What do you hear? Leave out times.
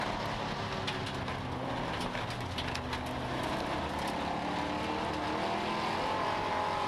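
Race car engine running hard on track, heard from inside the car, its pitch rising and falling with the throttle over a constant loud rush of wind and road noise.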